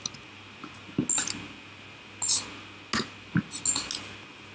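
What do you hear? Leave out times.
Clicks and taps at a computer mouse and keyboard.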